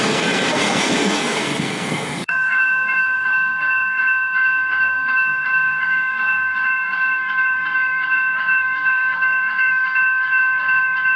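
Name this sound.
level crossing bells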